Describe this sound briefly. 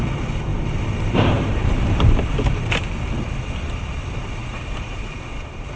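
Steady engine and road noise of a moving vehicle, as heard by its dashcam inside the cabin.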